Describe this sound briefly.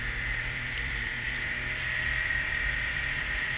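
Snowmobile engine running steadily at cruising speed across open snow.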